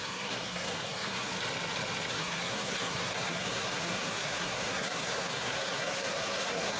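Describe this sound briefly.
Massey Ferguson 385 tractor's four-cylinder diesel engine running under load, with the clatter of its front-mounted reaper binder cutting wheat, growing steadily louder as the machine approaches.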